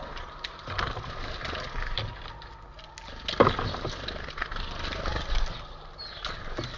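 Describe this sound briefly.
Great tits at a feeder, landing, fluttering and pecking and hammering at seeds on wood and wicker.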